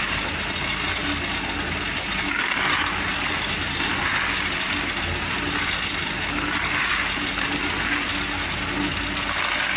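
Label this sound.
ice machine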